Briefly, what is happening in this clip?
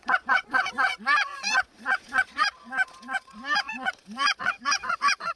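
Canada goose calls blown hard to geese flying over the decoys.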